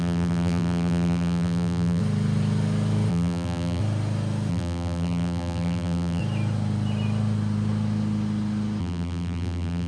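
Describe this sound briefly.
Steady low motor hum with several even overtones that swells a little in level, with a few faint high chirps now and then.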